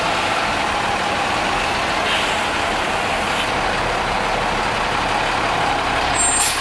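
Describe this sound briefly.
Diesel engine of a Peterbilt front-loader garbage truck running steadily under load while its hydraulic arms work the forks handling a steel dumpster.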